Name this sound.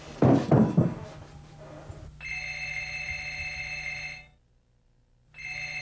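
telephone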